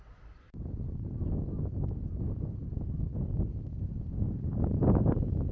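Wind buffeting the microphone: a loud, gusting low rumble without any pitch, starting abruptly about a second in and dropping away near the end.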